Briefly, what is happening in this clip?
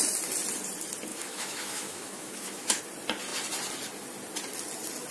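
Ragi dosas sizzling quietly on a non-stick tawa, with a few light clicks of a wooden spatula against the pan.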